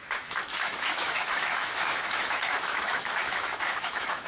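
Audience applauding: many hands clapping densely and fairly steadily, thinning a little near the end.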